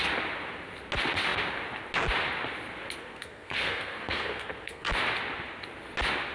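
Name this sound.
fireworks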